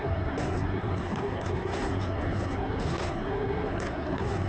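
Metal spoon clinking against the plate three times as food is scooped, over faint chewing and a steady low hum.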